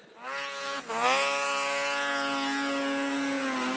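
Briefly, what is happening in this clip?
Two-stroke mountain snowmobile engine revving hard in deep powder.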